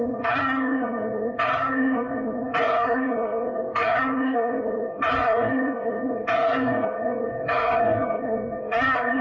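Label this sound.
church bell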